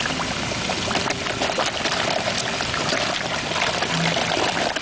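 A crowd of koi thrashing at the pond surface in a feeding frenzy: a dense run of small, quick splashes and smacks as the fish break the water, growing busier after about a second.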